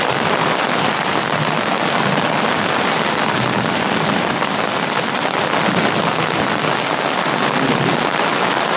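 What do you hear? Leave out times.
Steady rain falling in a thunderstorm.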